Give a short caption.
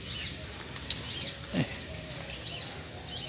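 Bird chirping outdoors: about nine short, high notes at irregular intervals over faint background hiss.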